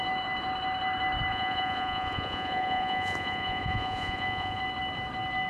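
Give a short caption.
Dutch level-crossing warning bells ringing continuously as a steady, high, multi-tone ring that signals an approaching train.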